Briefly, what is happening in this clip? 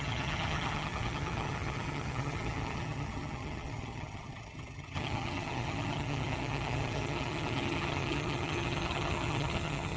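Fiat 480 tractor's three-cylinder diesel engine running steadily as it pushes earth with a front blade.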